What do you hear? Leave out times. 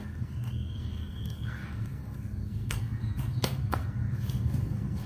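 Sharp clicks and crackles of thin sticks being pushed through a stiff jackfruit leaf and snapped off as it is pinned into a cup, over a low steady hum. A few harsh caws sound in the background.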